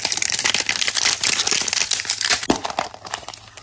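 Crinkly packaging of a Zuru 5 Surprise toy ball being torn and unwrapped by hand, a dense run of crackles with one sharper snap about two-thirds of the way in, then quieter handling.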